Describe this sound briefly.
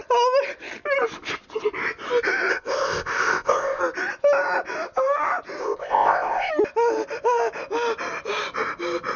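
A man wailing and sobbing in loud, exaggerated crying: long, high, wavering cries broken by gasping breaths.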